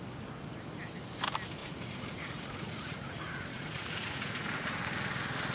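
Rural outdoor ambience at daybreak: two quick runs of short, high chirps, with a sharp double click about one and a half seconds in, the loudest sound. A low rushing noise swells steadily toward the end.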